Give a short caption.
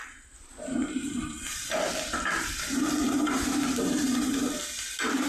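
Metal spoon stirring and scraping a small tadka pan of onion, garlic, green chillies and fresh coriander frying in hot oil, with a steady sizzle under the scraping.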